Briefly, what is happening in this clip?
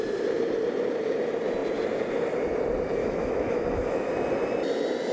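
Kingtech K140 G2 model jet turbine starting up. A whine rises as it spins up.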